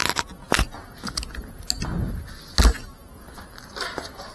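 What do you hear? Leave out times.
Close handling noise from an FPV drone being held and adjusted by hand: a quick run of sharp clicks and knocks.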